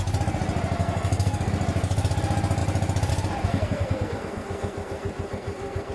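Small boat engine running steadily, then throttled back about three seconds in, its note dropping and its beat slowing to a lower idle.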